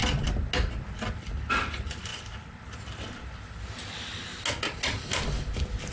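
Scattered metallic clicks and clinks of hand tools and bicycle parts being handled at the chain and crank during a bottom bracket repair, with a few sharper knocks about four and a half seconds in.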